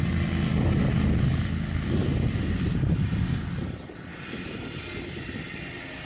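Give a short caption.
Zero-turn riding mower's engine running steadily while cutting grass.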